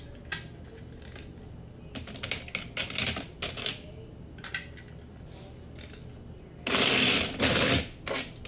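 Loose plastic Lego bricks clicking and rattling as a hand rummages through a pile of pieces: scattered light clicks, then a louder rattle about six and a half seconds in that lasts about a second, and a few more clicks near the end.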